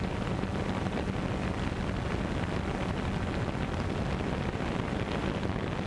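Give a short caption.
DJI Phantom 2 quadcopter's motors and propellers humming steadily as it hovers, with wind rushing over the microphone.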